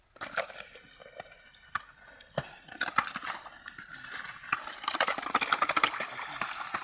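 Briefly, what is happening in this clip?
Hoes scraping and dragging wet mud through puddle water on a dirt road.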